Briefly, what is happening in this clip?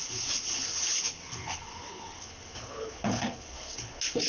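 Steel-wool scourer scrubbing the metal top of a gas stove.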